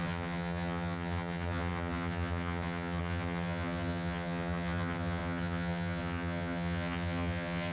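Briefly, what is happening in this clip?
Steady, loud roar of Tortum Waterfall, a 48 m high, 21 m wide fall plunging down a rock cliff.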